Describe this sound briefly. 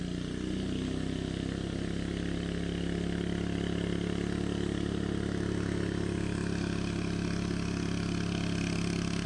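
Garden pulling tractor engine running steadily at idle, growing gradually louder.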